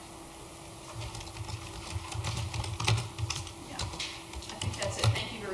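Irregular quick clicks and light taps, like keys being typed, mixed with soft low thuds. They start about a second in and run on irregularly.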